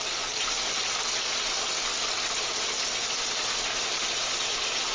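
Chicken pieces frying in oil in a skillet, a steady sizzle.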